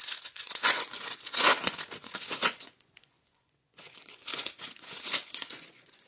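Plastic wrapper of a 1994 Topps Stadium Club baseball card pack torn open and crinkled by hand, in two spells of crackling: one of about three seconds, then a shorter one after a second's pause.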